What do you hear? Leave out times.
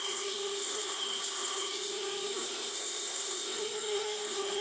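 Handheld rotary tool with a felt buffing wheel running at high speed in a steady whine that creeps slightly up in pitch, buffing a small steel revolver part with polishing compound.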